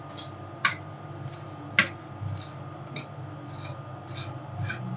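Metal spatulas tapping and clicking against the steel cold plate of a rolled-ice-cream counter, in sharp irregular strikes, a few of them louder, over a steady low hum.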